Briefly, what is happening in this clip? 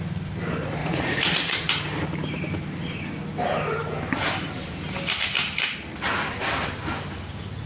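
Sharp metallic clicks from a valve spring compressor working a valve spring on a 5.9 Cummins cylinder head.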